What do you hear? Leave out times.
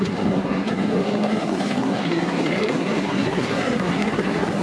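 Steady running noise of a moving train, mixed with helicopter rotor and engine noise.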